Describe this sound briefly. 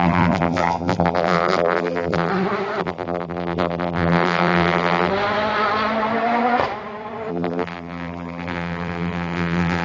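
Rally car engines at full throttle on a gravel stage, the revs climbing and dropping repeatedly through gear changes and lifts as each car approaches and passes.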